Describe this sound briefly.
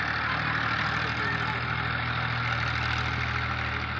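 Massey Ferguson tractor's diesel engine running steadily as it pulls a cultivator through a field.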